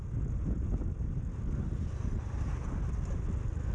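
Wind rumbling on the microphone of a moving Honda Biz 110i step-through motorcycle, with its small single-cylinder four-stroke engine running steadily underneath.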